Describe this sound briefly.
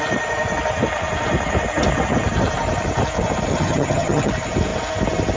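Electric trailer tongue jack motor running steadily as it lowers the trailer's coupler toward the hitch ball. It makes a steady whine over a low, rattling gear rumble.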